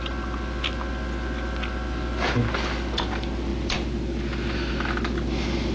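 A window air conditioner running with a steady hum and a thin whine; about two and a half seconds in it is knocked by hand with a dull thump, the whine stops, and a few sharp clicks and knocks follow.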